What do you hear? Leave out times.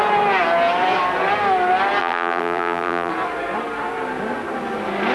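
Several racing sidecar engines running hard in a close pack, their overlapping pitches rising and falling as they come off and on the throttle through the corners.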